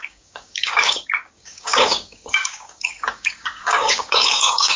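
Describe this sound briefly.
Close-up slurping and sucking of Inaco mini jelly off a plastic rice paddle, in quick wet bursts and clicks, with a few longer slurps. Now and then the paddle clinks against the glass dish.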